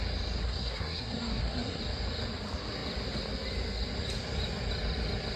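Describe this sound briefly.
Steady high-pitched chirring of forest insects.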